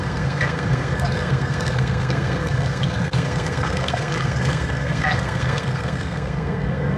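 Mutton keema seekh kababs shallow-frying in oil in a pan: a soft, steady sizzle with a few small pops and clicks scattered through it, over a low steady hum.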